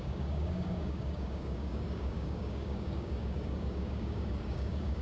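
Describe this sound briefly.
Inside a moving city transit bus: a steady low engine and drivetrain drone with road noise.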